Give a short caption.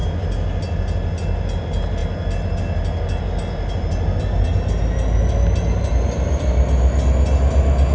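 Diesel-electric freight locomotives passing close by at low speed, a steady deep engine rumble throughout.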